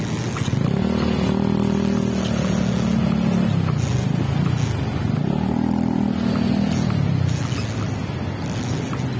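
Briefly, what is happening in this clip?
Motorcycle engine running with wind noise on the microphone while riding in slow city traffic.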